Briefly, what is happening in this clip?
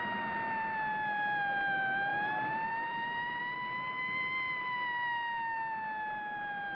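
Ambulance siren wailing slowly.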